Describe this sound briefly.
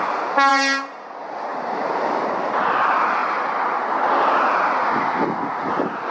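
Heavy road traffic passing steadily, with lorry engine and tyre noise.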